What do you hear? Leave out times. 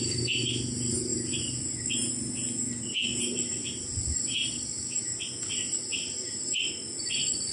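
Night insect chorus in tropical forest.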